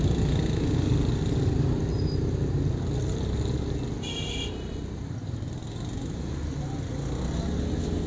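Small motorcycle engine running at low speed in slow, crowded street traffic, among other motorcycles. A short high horn beep sounds about halfway through.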